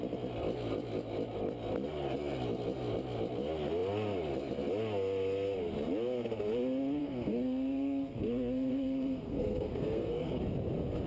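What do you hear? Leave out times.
2001 Honda CR500's single-cylinder two-stroke engine being ridden hard, its pitch rising and falling with the throttle and gear changes.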